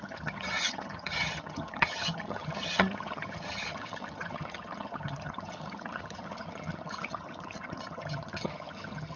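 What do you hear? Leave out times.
Stew bubbling in a cast iron pot on a wood stove, with a wooden spoon knocking and scraping in the pot as chopped ham is stirred in.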